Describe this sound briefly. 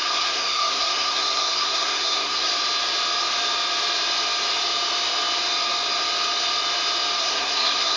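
Pratt & Whitney J57 turbojet engines of a KC-135A Stratotanker running steadily on a ground engine run, heard from inside the cockpit: a steady high whine with several constant tones over a rushing hiss.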